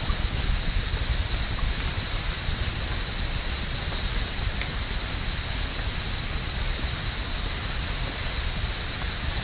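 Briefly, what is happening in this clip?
Steady night-time insect chorus, a dense high-pitched trilling hum that carries on without a break.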